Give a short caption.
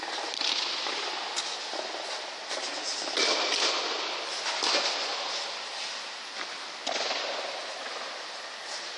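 Tennis rally on a clay court.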